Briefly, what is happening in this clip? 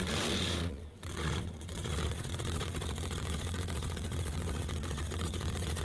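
High-powered drag race car engines running loud.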